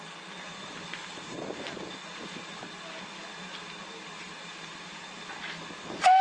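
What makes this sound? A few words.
steam locomotive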